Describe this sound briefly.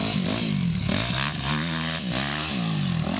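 Dirt bike engines revving up and down as motocross bikes ride a dirt track, the pitch repeatedly climbing and dropping through throttle changes and shifts.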